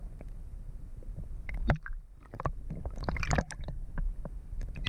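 Muffled water sound heard through a submerged camera housing: a low rumble with scattered soft clicks and pops.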